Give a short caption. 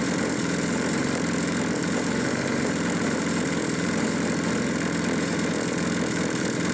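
Single-cylinder two-stroke chainsaw engine (a GL5200M) driving the propeller of a large model aeroplane, running steadily at idle on the ground.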